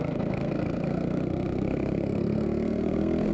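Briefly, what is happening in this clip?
Mini bike engine at racing speed on a dirt flat track, its pitch climbing in long runs and dropping back several times as the throttle opens and eases off around the laps.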